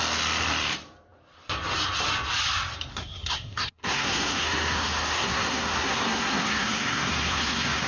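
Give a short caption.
Pneumatic air file (straight-line air sander) sanding down the high spots of body filler on a steel dash, running with a steady hum.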